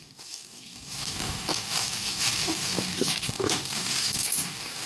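Plastic bubble wrap crinkling as it is handled and cut open with scissors, starting about a second in, with scattered sharp crackles and snips.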